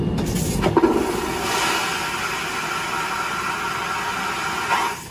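Push-button toilet flushing: a low rush of water, joined about half a second in by a louder, higher hissing rush that dies away just before the end.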